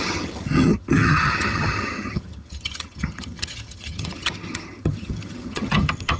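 Handling noises as a smallmouth bass is lifted out of a rubber-mesh landing net in a kayak: rustling for a second or two, then scattered clicks and taps of gear against the kayak.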